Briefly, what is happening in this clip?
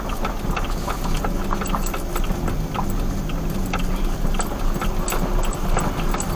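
A vehicle engine running with a steady low rumble, along with many small rattling clicks.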